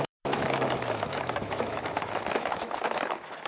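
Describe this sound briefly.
Powered parachute touching down hard without a flare.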